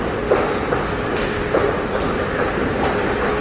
przejscie podziemne, ul. Kilinskiego, Lodz
autor / author: Lukasz Cieslak